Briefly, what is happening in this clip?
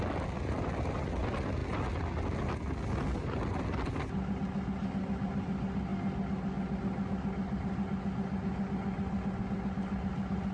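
Railway noise.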